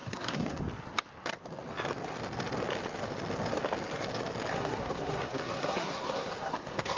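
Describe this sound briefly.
Skateboard wheels rolling over concrete, broken by repeated sharp clacks of boards being popped and landed.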